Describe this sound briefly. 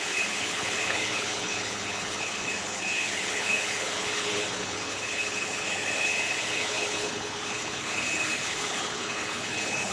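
Sebo X4 upright vacuum cleaner running steadily while being pushed over carpet: a constant motor hum with a thin high whine on top.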